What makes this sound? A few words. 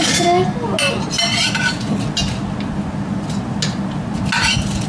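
toy pots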